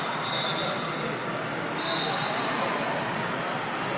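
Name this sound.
referee whistle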